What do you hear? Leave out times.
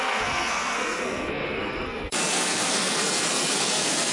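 Wind buffeting a handheld phone microphone, an even noise with irregular low rumbling gusts.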